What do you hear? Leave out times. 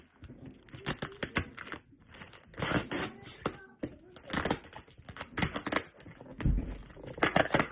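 Packing tape and cardboard of a shipping package being picked at and pulled: irregular crinkling and tearing, the tape hard to get open.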